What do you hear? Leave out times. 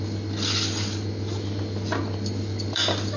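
Scattered light clinks and taps of a stainless-steel mixing bowl as chopped vegetables and spices are tipped into it.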